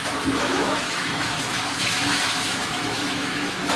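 Water running and splashing while a wet dog is washed by hand, with a single sharp click near the end.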